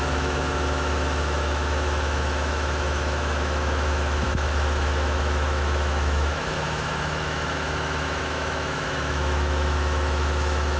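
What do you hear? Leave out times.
Caterpillar 277B compact track loader's four-cylinder turbo-diesel engine running steadily while its hydraulics raise the lift arms and curl the bucket.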